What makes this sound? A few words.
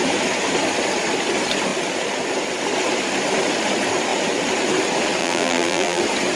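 river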